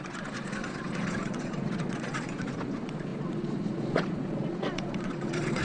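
A child's bicycle with training wheels rolling over asphalt, with scattered light clicks and rattles, over a steady low hum and hiss.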